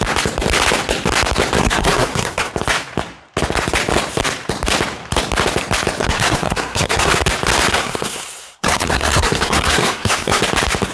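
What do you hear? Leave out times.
A 1000-wala string of firecrackers going off in a rapid, continuous chain of small bangs.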